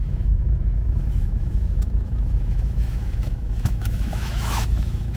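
Low rumble of a car heard from inside the cabin, with a brief rustle about three and a half seconds in.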